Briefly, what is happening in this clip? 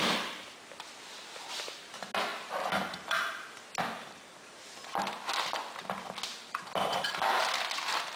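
Irregular metallic clinks and knocks as the Simplex bell's back plate and wiring are handled, about a dozen separate strikes, some with a short ringing tail.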